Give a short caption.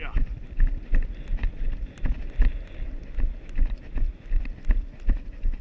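Footfalls and brushing through dry prairie grass picked up by a body-worn camera, with wind on the microphone.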